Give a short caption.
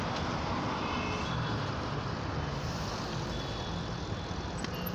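City road traffic heard from a moving vehicle: a steady rumble of engines and tyres from motorcycles, auto-rickshaws and cars, with a few brief, faint high beeps over it.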